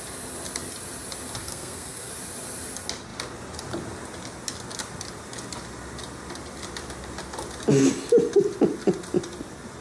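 A Persian kitten's claws scrabbling and catching on a cat tree as it climbs. Faint scattered ticks are followed, near the end, by a quick run of about seven loud scratches.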